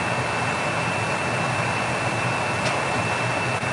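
Water boiling hard in a pot of whole crabs, a steady rushing bubble noise, with a constant faint high whine alongside.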